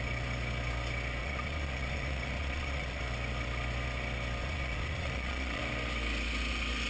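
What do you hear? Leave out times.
Honda HS1132 track-drive snowblower's engine running steadily.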